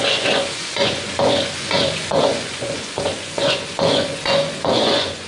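Chopped onions sizzling in hot oil in a wok while a spatula stirs and scrapes them around the pan, about two strokes a second.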